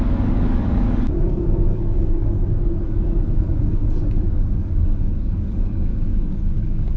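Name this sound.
vehicle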